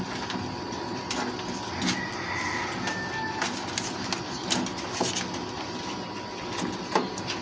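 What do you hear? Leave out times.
Hands working inside a washing machine's cabinet: scattered clicks, knocks and rustling of wires and plastic parts as the capacitor and its leads are handled.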